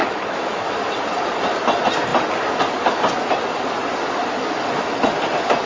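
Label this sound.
steam train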